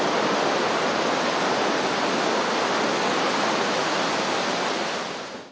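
Steady rushing noise with no pitch, an even hiss, left over from the background bed of the nasheed's mix once the singing has stopped. It fades out about five seconds in and drops to silence.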